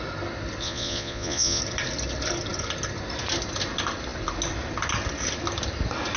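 Mustard seeds sizzling in hot coconut oil in a small pan, starting about half a second in, with scattered sharp pops and crackles as they begin to splutter.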